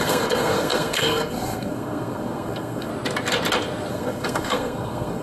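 Epson Artisan 700 inkjet printer's mechanism working in short bursts: a cluster of clicks with a brief motor tone about half a second to one and a half seconds in, then fainter clicks around three and a half and four and a half seconds in.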